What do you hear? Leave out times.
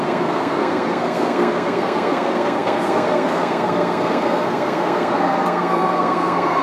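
MTR M-Train metro car (A205) running, heard from on board.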